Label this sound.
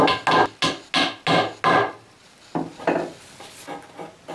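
wooden dowels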